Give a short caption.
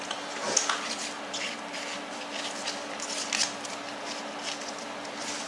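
A packet of trading cards being torn open and the cards handled and slid through the fingers.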